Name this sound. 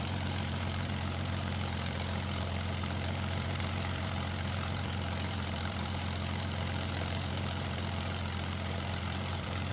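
aero engine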